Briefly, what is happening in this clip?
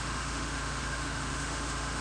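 Gas-engine pressure washer running steadily at a constant pitch, with the hiss of the water spray from the wand.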